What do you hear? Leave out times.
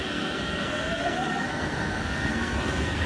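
Aichi Loop Line electric train pulling out of the station: a motor whine rises in pitch as it picks up speed, over the rumble of wheels on the rails.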